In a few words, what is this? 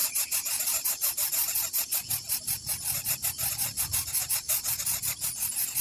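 insects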